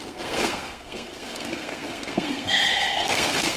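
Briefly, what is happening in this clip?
Clear plastic bag rustling and crinkling in uneven swells as it is pulled off foam packing blocks.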